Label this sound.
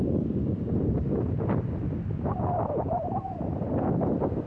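wind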